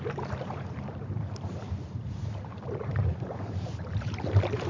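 Kayak paddle strokes swishing through the water twice, with a few dull knocks against the kayak.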